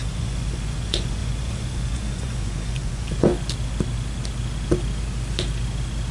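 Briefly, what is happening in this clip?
Diamond painting pen pressing resin drills onto the sticky canvas.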